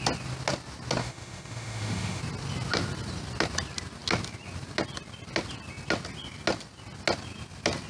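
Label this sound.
wood batoning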